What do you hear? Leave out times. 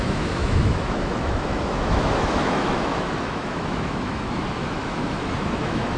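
Small ocean waves breaking and washing up a sandy shore.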